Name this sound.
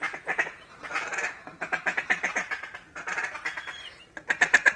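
duck call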